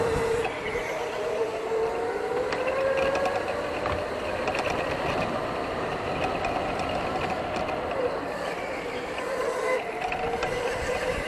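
Electric go-kart motors whining during a race, the pitch rising and falling as the karts speed up on the straight and slow for the corners.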